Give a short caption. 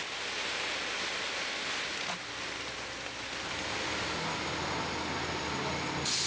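A truck's diesel engine running steadily on a concrete-pour site.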